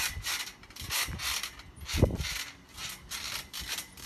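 Trampoline springs squeaking and rubbing in an uneven run of about three strokes a second as someone moves on the mat, with a few soft thuds, the strongest just past halfway.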